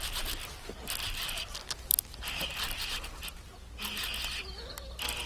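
Scratchy, stop-start rustling of the rod, reel and hands against dry reeds while a hooked bass is reeled in, over the low rumble of wind on the microphone.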